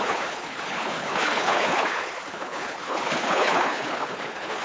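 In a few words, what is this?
waves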